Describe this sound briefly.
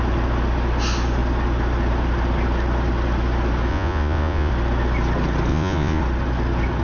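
Heavy truck's diesel engine running steadily.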